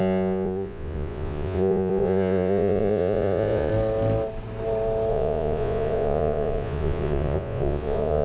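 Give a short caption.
BMW E46 M3's S54 straight-six heard from inside the cabin on track, its pitch climbing under acceleration and falling off several times as the driver lifts, brakes and changes gear for corners, with brief dips in loudness at the lifts.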